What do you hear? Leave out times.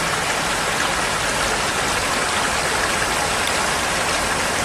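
Steady rush of running water, even and unbroken.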